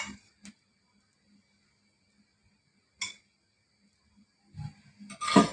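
A metal spoon clinking against cookware: a few short separate clinks, then a longer, louder clatter near the end.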